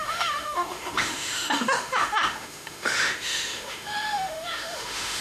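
A tiny kitten growling in a wavering, warbling tone as it chews a broccoli floret, with a cluster of sharp clicks about a second in and a second growl near the middle.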